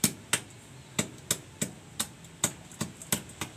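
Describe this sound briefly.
A knife chopping eel on a wooden board.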